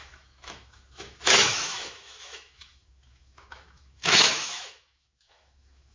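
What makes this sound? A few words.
impact wrench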